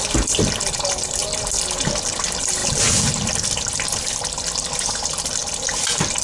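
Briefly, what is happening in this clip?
Chicken karahi gravy simmering in a pot.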